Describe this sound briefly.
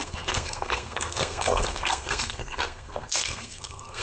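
Close-up chewing and crunching of spicy napa cabbage kimchi and rice, with a run of wet mouth clicks and short crunches. A wooden spoon scrapes and clacks against the rice bowl now and then.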